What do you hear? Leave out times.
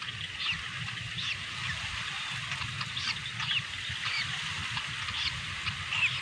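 Bittern chicks begging in the nest.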